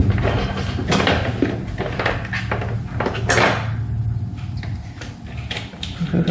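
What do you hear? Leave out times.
Scattered clicks and knocks as a Toyota Tacoma grille and its small fasteners are handled on a workbench.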